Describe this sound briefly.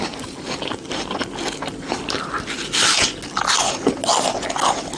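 Close-miked crunching of a raw red apple: crisp bites and chewing with many sharp crackles.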